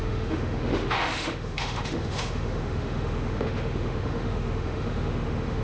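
An engine running steadily, with a few short hissing sounds between about one and two and a half seconds in.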